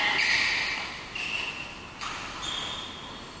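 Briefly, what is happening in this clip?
Badminton rally: sharp cracks of racket strings hitting the shuttlecock, echoing in a large hall, mixed with short high squeaks of court shoes on the floor.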